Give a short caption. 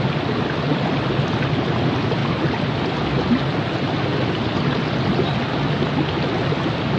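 The Virgin River flowing: a steady, even rush of running water.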